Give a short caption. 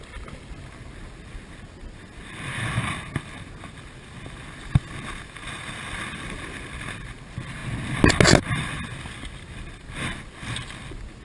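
Soft water swishing and rustling from an angler wading in shallow water.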